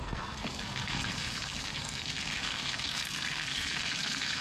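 Butter boiling and sizzling around crawfish in a frying pan on a propane camp stove: a steady crackling hiss. There is a light knock near the start.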